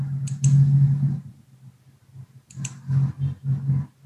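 Two quick double clicks of a computer mouse, about two seconds apart, over a low hum that comes and goes.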